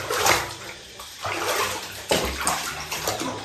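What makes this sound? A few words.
water splashing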